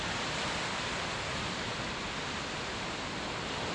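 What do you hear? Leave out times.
Ocean surf: waves breaking and washing up the sandy beach in a steady rush of foam.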